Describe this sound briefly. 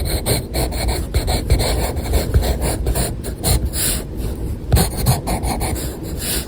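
Coloured pencil scratching across sketchbook paper in short, irregular sketching strokes, faint.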